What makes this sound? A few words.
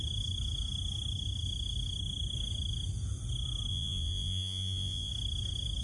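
cricket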